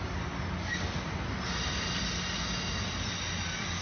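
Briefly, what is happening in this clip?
Commuter train rolling past with a steady rumble of wheels on rail and high wheel squeal that rises in pitch.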